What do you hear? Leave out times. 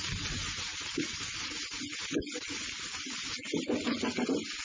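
Freshly chopped spinach sizzling in hot oil in a steel kadai, a steady hiss with a few faint ticks and knocks.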